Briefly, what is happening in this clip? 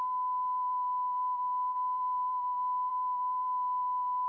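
Steady 1 kHz line-up test tone played with the colour bars, one unbroken beep-like tone at even level, with faint tape hiss underneath.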